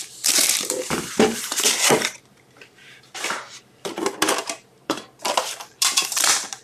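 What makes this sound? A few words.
plastic wrapping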